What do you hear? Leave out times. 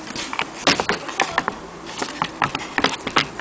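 Knocks and clicks of hands handling a wooden sewing-machine base: a few single knocks.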